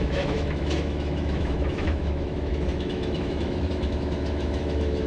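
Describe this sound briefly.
Mini excavator's diesel engine running steadily, with scattered clanks and scrapes as the bucket breaks up and moves slabs of concrete driveway.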